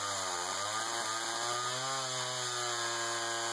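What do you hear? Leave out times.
Echo CS-500VL two-stroke chainsaw with a 20-inch bar cutting through a large red oak slab, running at full throttle.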